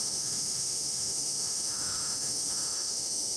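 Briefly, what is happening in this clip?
A steady, loud chorus of cicadas fills the high range, with faint crow caws a few times in the background.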